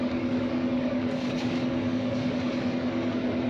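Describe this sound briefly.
Screw oil expeller running steadily under load while pressing sunflower seeds: a constant mechanical hum with a fixed pitch that does not change.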